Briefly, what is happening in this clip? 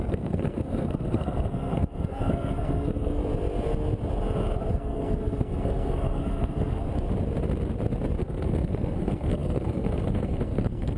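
BMW Z4 M Coupe's S54 straight-six heard from inside the cabin at racing speed, its pitch climbing and falling repeatedly as the revs rise and drop, over loud wind and road noise.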